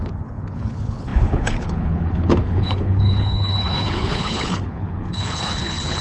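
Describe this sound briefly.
DeWalt 20V cordless driver backing out the clamp bolts on a swamp cooler's blower motor mount.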